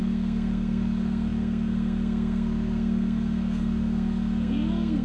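Portable generator running with a steady, unchanging hum. A short voice-like sound glides up and down near the end.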